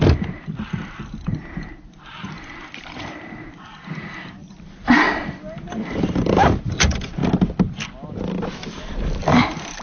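A woman's wordless exclamations and strained cries while fighting a hooked fish, loudest and most frequent in the second half. There is a sharp knock right at the start and a few clicks among the cries.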